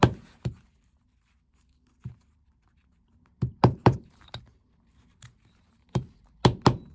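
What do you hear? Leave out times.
Leather hammer with a round domed face tapping down the leather around a jacket's pocket opening.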